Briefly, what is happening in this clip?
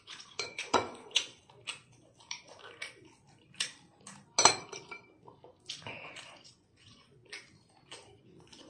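Close-up eating sounds: chewing and mouth noises of a man eating braised pork belly and rice by hand, with scattered light clinks of plates.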